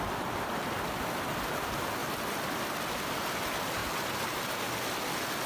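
Steady rushing of a shallow mountain stream flowing over stones.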